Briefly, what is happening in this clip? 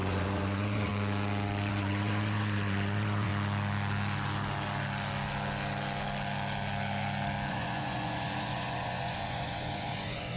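Tandem paramotor's two-stroke engine and propeller opened up to full power for takeoff, a steady drone.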